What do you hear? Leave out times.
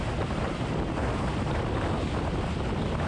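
Steady in-car drone of the twin-turbo Nissan 350Z driving at an even pace, with engine, road and wind noise buffeting the microphone and no revving up or down.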